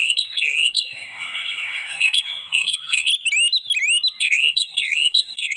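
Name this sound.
magpie-robin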